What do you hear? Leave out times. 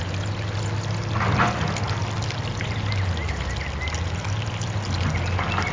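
Garden water fountain: water spilling from a half-barrel and trickling down over rocks into a small pool, steady throughout over a low hum.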